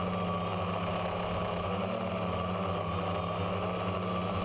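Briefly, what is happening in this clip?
Tricopter's electric motors and propellers whining steadily in flight, heard through its onboard camera.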